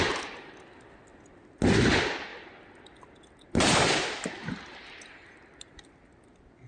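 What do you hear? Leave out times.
Six single shots from an AR-15 rifle, fired slowly at uneven gaps, each sharp crack trailing off in a long echo.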